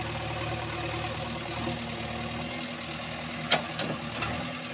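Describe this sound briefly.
JCB 3DX backhoe loader's diesel engine running steadily as the rear backhoe arm works, its pitch swelling and sagging slightly with load, with a few short sharp knocks.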